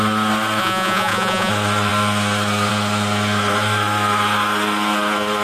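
Hand-held thermal fogging machine's pulse-jet engine running steadily with a loud, even drone as it blows out disinfectant fog.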